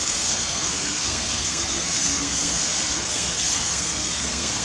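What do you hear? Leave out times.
Torrential rain pouring down in a steady, loud, hissing rush.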